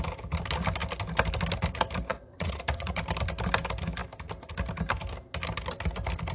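Continuous typing on a Deck Francium Turtleship mechanical keyboard fitted with low-noise silent red switches and PBT keycaps: a dense run of muted keystrokes with a few brief pauses.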